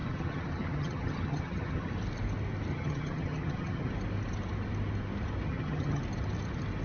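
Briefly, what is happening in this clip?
Steady engine and tyre rumble of a car driving, heard from inside its cabin: an even low hum with no sharp events.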